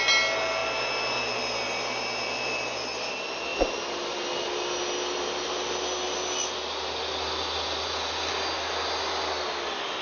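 DeWalt table saw running and ripping a half-inch strip off a 1x board fed with a push stick, a steady motor whine over the hiss of the cut. There is one sharp knock about three and a half seconds in. Near the end the whine falls in pitch and the sound fades as the blade spins down.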